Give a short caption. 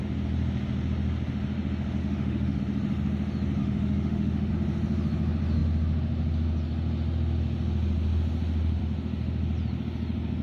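Pilot boat's engines droning as it passes close at speed.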